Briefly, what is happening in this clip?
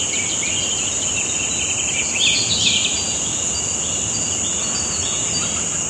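Outdoor nature ambience: a steady high insect drone, like crickets, under repeated bird calls. The calls are short sweeping chirps.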